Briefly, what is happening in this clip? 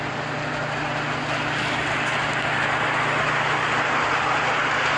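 G scale model diesel locomotive pulling freight cars along the track, its wheels and motor making a steady rushing noise that grows louder as it approaches, with a faint steady low hum underneath.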